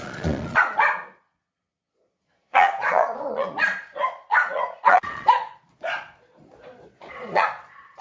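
Dogs barking: a quick run of short, sharp barks starting about two and a half seconds in.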